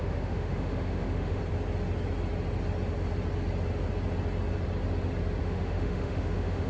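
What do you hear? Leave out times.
Diesel engines of a Taiwan Railway DR3100-series diesel multiple unit running with a steady low hum as the train pulls out of the station.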